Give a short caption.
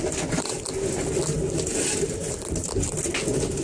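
Young prairie dogs chewing and crunching food they hold in their front paws: a run of quick, irregular crisp clicks.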